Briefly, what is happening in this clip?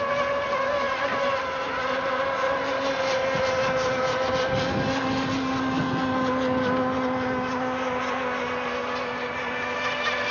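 Radio-controlled racing speedboat running at speed, its motor giving a steady high buzz.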